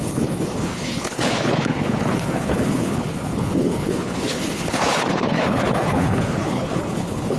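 Nico beehive (Bienenkorb) fireworks going off: a sharp crack about a second in and another about four and a half seconds in, each followed by hissing and crackling.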